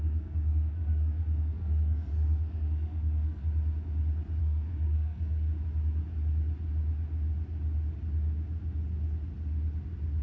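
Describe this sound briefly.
Diesel freight locomotive approaching slowly with a deep, steady engine rumble.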